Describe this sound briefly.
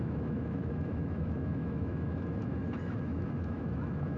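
Steady engine and airflow noise inside the cabin of an Airbus A320 airliner in flight, with a faint high steady tone above it.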